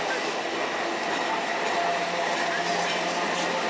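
Suburban EMU electric train creeping slowly alongside the platform: a steady running noise with faint motor tones, and a low hum that comes in about two seconds in.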